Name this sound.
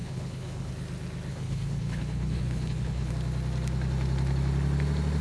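bus engine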